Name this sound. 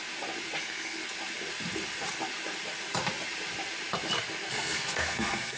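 ladle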